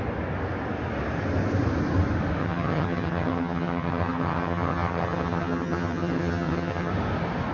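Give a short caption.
City street traffic.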